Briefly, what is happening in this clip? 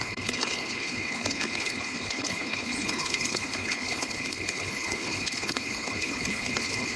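Log campfire crackling with a dense, steady stream of small pops and snaps, over a steady high-pitched hum.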